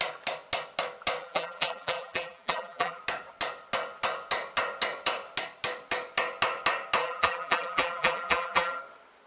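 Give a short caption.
Hammer blows on a steel tube drift, driving a bearing onto the shaft of a Claas Rolant 46 baler roller.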